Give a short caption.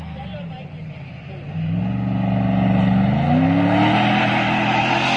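Rally pickup truck's engine revving up hard as it accelerates along a sandy track.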